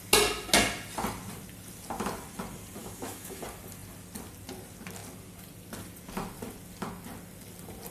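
Flat wooden spatula stirring and scraping a scrambled egg and vegetable mixture in a non-stick frying pan: irregular knocks and scrapes against the pan, the two loudest about half a second and half a second in.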